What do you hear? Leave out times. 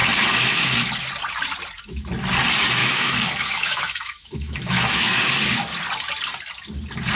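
LG Turbodrum WTR807 direct-drive top-loader washing machine agitating a load in water.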